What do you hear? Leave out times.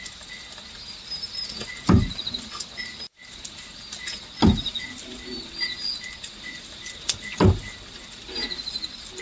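Thrown knives striking a rain-soaked end-grain wooden target.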